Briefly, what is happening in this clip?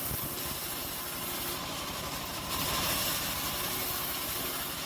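Homemade band sawmill running steadily, its blade sawing lengthwise through old teak log tops as the wood is fed through.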